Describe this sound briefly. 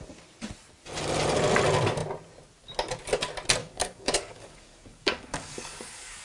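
Electric domestic sewing machine stitching bias binding onto a quilted mat.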